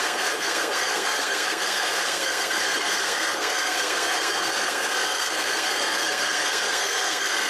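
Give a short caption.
MAP gas hand torch burning steadily with an even, rushing hiss as its flame is fired into a metal tube to heat an O1 tool-steel blade for hardening.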